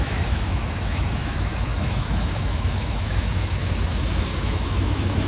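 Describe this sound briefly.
Steady chorus of insects in roadside summer vegetation, an even, unbroken hiss over a low background rumble.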